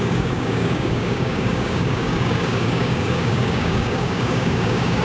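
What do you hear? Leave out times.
Hot-air balloon inflator fans running steadily, a low engine hum under a loud rush of air, as the envelopes on the ground are cold-inflated.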